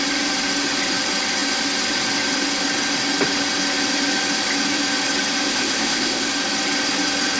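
Milling machine spindle running steadily while a small twist drill bores an M3 tapping-size hole in a metal block: an even motor hum with a few constant tones.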